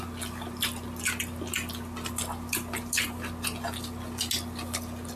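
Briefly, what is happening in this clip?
Close-miked chewing and wet mouth sounds of people eating saucy barbecued chicken by hand: scattered lip smacks and clicks over a steady low hum.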